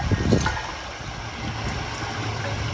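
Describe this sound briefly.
Garden koi pond water trickling and running steadily, with a steady low hum underneath.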